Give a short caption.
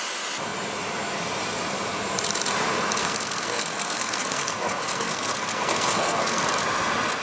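Turbofan jet engines of a Boeing 757 (the US Air Force C-32) running on the apron.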